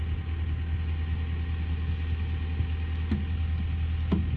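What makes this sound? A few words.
track loader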